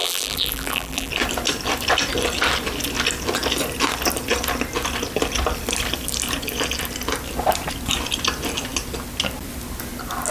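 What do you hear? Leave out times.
Close-miked mukbang eating sounds: slurping spicy instant noodles topped with melted corn cheese, with wet chewing between.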